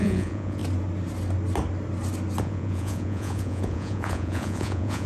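Soft rustling and light taps of cooked mini pizza bases being picked up and laid out on a cloth towel, with a few sharp clicks, over a steady low hum.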